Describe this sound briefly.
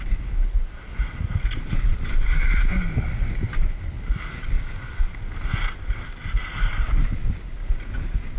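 Skis sliding and scraping over tracked-up snow on a traverse, a steady hiss that swells into louder scrapes several times, with scattered clicks. Wind rumbles low on the microphone throughout.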